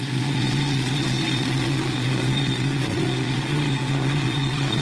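Kubota tractor's diesel engine running at a steady, unchanging speed while mulching.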